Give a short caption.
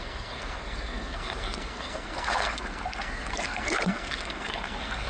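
Steady rush of river water running over shallows.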